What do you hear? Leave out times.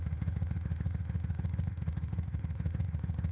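Kawasaki Vulcan 800 Classic's V-twin engine idling steadily.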